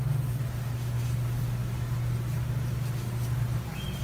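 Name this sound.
hum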